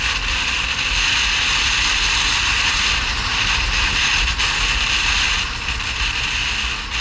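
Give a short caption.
ATV engine running steadily while riding, with wind noise on the microphone.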